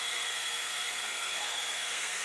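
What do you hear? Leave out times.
Hot Tools Pro One Step Blowout hot-air brush dryer running steadily: an even rush of blown air with a thin, high motor whine through it, heard faintly because the dryer's sound is turned down.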